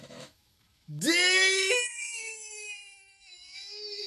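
A drawn-out yell from an anime character's voice. It rises in pitch about a second in, holds, then trails off with a wavering tone, after a short noisy rush at the very start.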